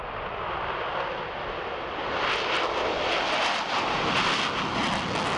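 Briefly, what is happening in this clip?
F-22 Raptor's twin Pratt & Whitney F119 jet engines at takeoff power, growing louder over the takeoff run with a crackling edge and loudest around liftoff.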